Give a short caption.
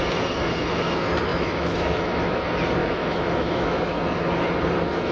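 Steady engine drone and road noise heard from inside a moving city bus, with a constant low hum and no sudden events.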